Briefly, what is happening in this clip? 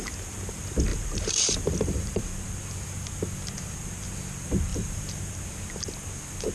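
Fishing reel, rod and kayak handled during a fight with a hooked fish: light knocks and clicks.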